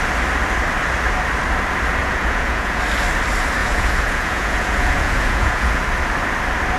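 Steady rumbling noise of wind and sea on an open-air offshore microphone, heaviest in the lows, with a faint steady hum running through it.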